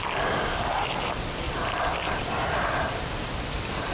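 Gloved hands squeezing and kneading a raw ground beef, rice and cheese mixture in a glass bowl: faint, irregular squishing.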